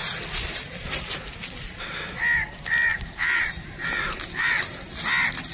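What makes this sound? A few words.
bird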